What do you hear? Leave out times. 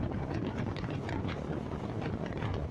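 A DEMU passenger train running at speed, heard at an open coach doorway: steady wheel-and-rail rumble with wind rushing past.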